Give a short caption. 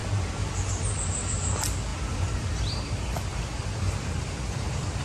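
Outdoor ambience.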